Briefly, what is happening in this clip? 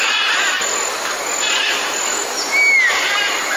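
Mixed bird chorus: many short chirps and calls from several birds, with a few fast trills and some short rising whistles, over a steady soft background of outdoor ambience.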